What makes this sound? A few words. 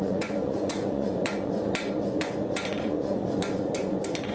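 power hammer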